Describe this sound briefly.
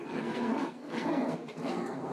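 Chihuahuas growling while they tug on a toy in a game of tug of war. The growls come in long bouts with brief breaks.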